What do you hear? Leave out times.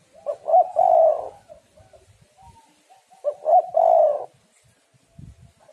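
Female spotted dove cooing.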